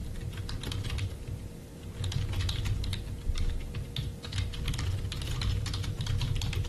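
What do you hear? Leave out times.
Typing on a computer keyboard.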